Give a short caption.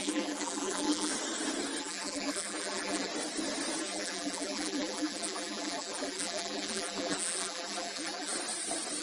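Small electric corn sheller running while shelling cobs: a loud, steady, noisy whir with no pauses.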